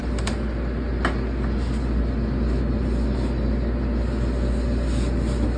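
Steady low hum of a running oven, with a few light clicks and knocks as a metal baking pan is set inside on the tray.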